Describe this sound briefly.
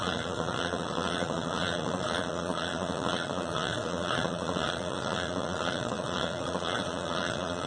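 Consul Maré Super 10 kg washing machine running through its cycle.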